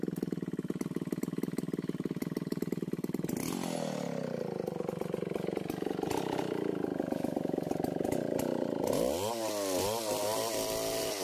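Large two-stroke chainsaw idling with an even chugging for about four seconds, then throttled up, its pitch sinking as it settles under load. From about eight and a half seconds in, the engine speed swings up and down over and over as the bar rips lengthwise through a coconut trunk.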